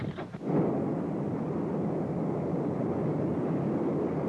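Lava fountaining from a rift fissure with a steady low roar. The first moment has a rougher crackling that gives way to the even roar.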